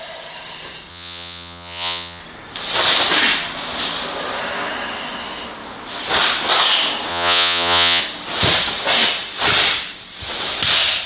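Karate gi sleeves and jacket snapping sharply with fast strikes and blocks during a kata: a couple of cracks about two and a half seconds in, then a quick series of snaps through the second half. Some strokes come with dull thuds of bare feet on the floor.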